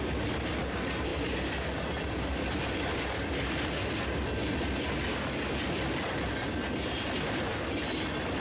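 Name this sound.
train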